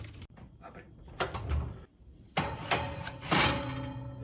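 Knocks and clatter of a round cake pan being set on an oven's wire rack, with the sharpest knock about three and a half seconds in. A faint steady hum follows it.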